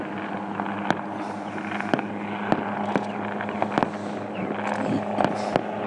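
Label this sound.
helicopter fireworks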